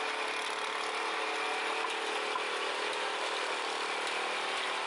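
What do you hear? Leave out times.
Motorobot PF 62 walking tractor's engine running steadily under load, driving its wide rear rotavator through the soil.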